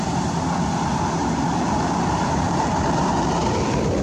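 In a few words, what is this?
vehicle engine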